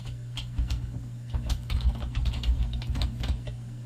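Typing on a computer keyboard: an irregular run of quick key clicks that stops shortly before the end, over a low steady hum.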